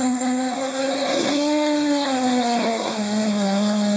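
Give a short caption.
Dodge Ram diesel pickup pulling a weight-transfer sled at full throttle. The engine holds high, steady revs.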